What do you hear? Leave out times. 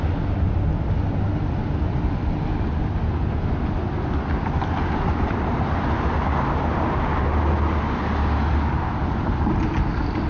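City road traffic: a steady rumble of passing cars and engines.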